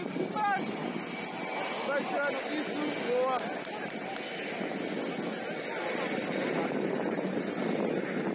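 Footballers shouting short calls to each other during play, over a steady rushing noise that grows louder over the last few seconds, with a few sharp taps about halfway through.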